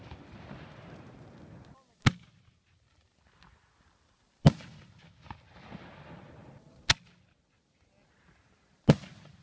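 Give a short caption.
Aerial fireworks bursting overhead: about eighteen sharp bangs at irregular intervals, each trailing off into the crackle and hiss of burning stars, with a few brief lulls between volleys.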